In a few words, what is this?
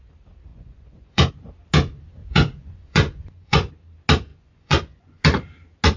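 hammer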